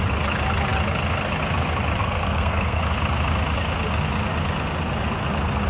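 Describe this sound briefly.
Steady street traffic with a heavy vehicle's engine running nearby, a continuous low rumble.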